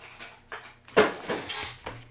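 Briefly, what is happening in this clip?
Wrappers of Game of Thrones Valyrian Steel trading card packs crinkling and tearing as they are handled and torn open by hand, in scattered sharp crackles with quieter stretches between.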